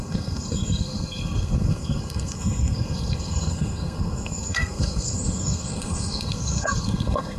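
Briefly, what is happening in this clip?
Small wood fire crackling in a wire camp grill stove, with scattered sharp cracks.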